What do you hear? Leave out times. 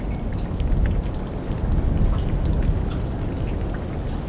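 Water dripping from melting icicles: many small, scattered drops pattering.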